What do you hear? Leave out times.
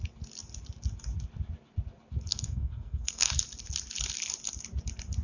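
Crinkling and crackling of a thin plastic bread wrapper squeezed and turned by hand, in several bursts.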